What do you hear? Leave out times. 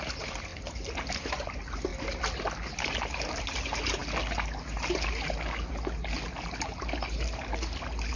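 Lake water lapping and trickling against a pier, full of small irregular splashes, over a steady low rumble.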